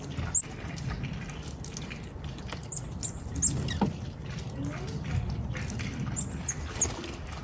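Short, very high chip notes from small feeder birds such as black-capped chickadees and tufted titmice: one early, a quick cluster of three around the middle, and three more near the end. Faint taps and scrapes sound between them over a low outdoor rumble.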